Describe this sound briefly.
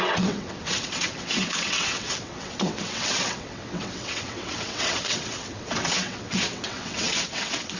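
Clear plastic film crinkling and rustling as hands pull it over a wooden cutting board and fold it around the edges.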